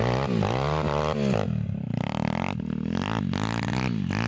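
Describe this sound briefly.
Pit bike engines revving up and down while the bikes slide on snow.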